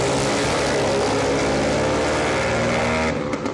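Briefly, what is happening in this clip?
Several racing quad bikes' engines running hard at high revs on a dirt track.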